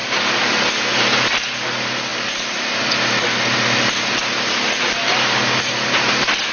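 Industrial machinery running steadily: a loud even hiss over a low hum, with a few faint clicks.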